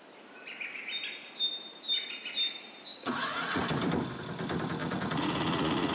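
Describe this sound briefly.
Birds chirping.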